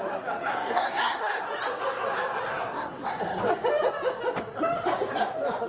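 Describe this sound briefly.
Audience laughter: many people chuckling and laughing at once.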